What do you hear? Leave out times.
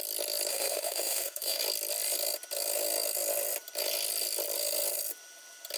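Bowl gouge cutting a spinning green black walnut bowl blank on a wood lathe, a steady shaving noise over the running lathe. The cutting comes in stretches broken by abrupt stops.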